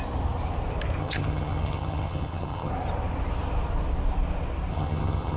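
Steady low rumble of wind on the microphone, with a few short sharp clicks, the loudest about a second in.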